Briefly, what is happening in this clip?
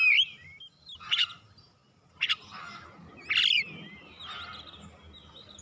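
Oriental magpie-robin singing: phrases of varied whistled notes that rise and fall, given in bouts with short pauses between them.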